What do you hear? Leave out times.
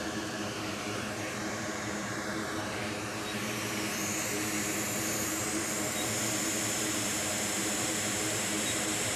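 Steady whirring and air hiss of an electric blower on a repair bench, over a low even hum.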